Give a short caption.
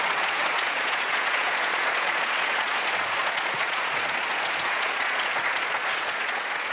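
Studio audience applauding.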